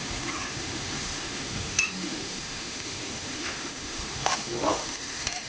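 Grated courgette and carrot sizzling gently in oil in a non-stick frying pan as a spatula stirs them, with a sharp click about two seconds in.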